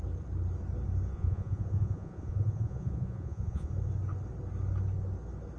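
Low, uneven rumble of a GE gas oven's bake burner flame burning after its igniter lit the gas, swelling and easing, with a single light tick about three and a half seconds in.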